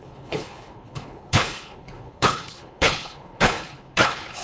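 Heavy knife chopping through the end of a veal chop's rib bone on a cutting board: a series of about eight sharp blows, roughly one every half second to second, a few of them lighter.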